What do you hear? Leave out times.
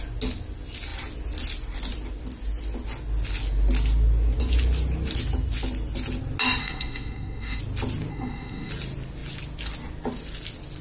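Orange plastic spoon stirring and scraping a soft mashed banana and coconut mixture around a white bowl, with small clicks against the bowl.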